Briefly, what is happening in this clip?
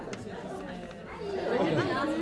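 Overlapping chatter of several people talking in a room.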